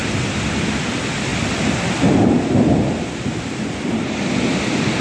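Heavy rain pouring steadily, with a low rumble underneath that swells about two seconds in.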